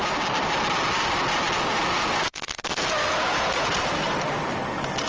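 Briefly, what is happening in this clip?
Dashcam recording of a moving car's cabin: steady rushing road, wind and engine noise.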